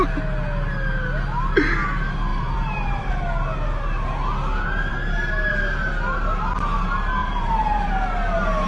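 Several emergency-vehicle sirens wailing at once, their long rising and falling tones overlapping. A couple of short, louder sounds come at the very start.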